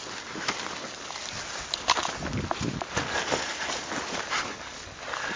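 Irregular footfalls, rustling and short knocks as a dog moves about on grass close to the microphone.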